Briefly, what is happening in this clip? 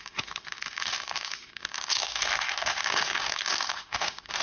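Plastic foil wrapper of a Pokémon trading-card booster pack crinkled and torn open by hand: a dense, crackly rustling with a couple of brief pauses.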